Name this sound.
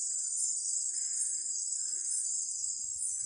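insects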